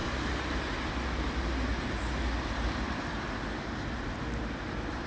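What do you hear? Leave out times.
Steady city street traffic noise: a continuous wash of road vehicles with a low rumble.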